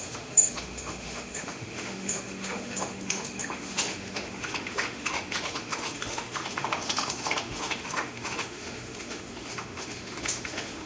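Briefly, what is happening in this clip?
Dogs eating and drinking from metal bowls: a steady run of quick, irregular clicks, crunches and laps.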